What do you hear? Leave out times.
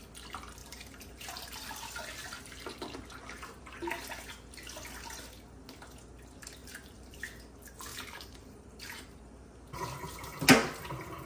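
Water running from a handheld sprayer hose and splashing as a small wet dog is rinsed in a tub of water, with drips and uneven splashing.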